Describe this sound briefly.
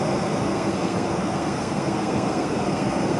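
Steady cabin noise of a Boeing 747-400 climbing out, heard from a window seat beside the wing: the jet engines' drone and the rush of airflow, with a low hum holding at a few fixed pitches.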